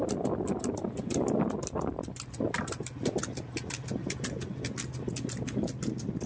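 A motorcycle engine running at a steady speed with wind and road rush, over a fast, even ticking.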